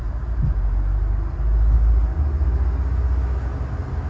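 Low, steady rumble of a motor yacht's Volvo Penta IPS engines and hull running underway, heard from the helm, swelling louder about one and a half seconds in.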